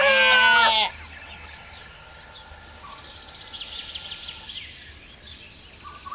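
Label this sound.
rooster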